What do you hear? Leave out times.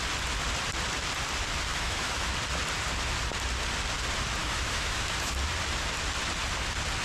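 Steady summer rain falling on meadow grass and wildflowers: an even hiss, with a few sharp ticks of single drops striking close by.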